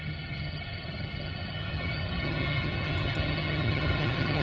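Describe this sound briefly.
Diesel locomotive of CFR class 64 approaching with a passenger train.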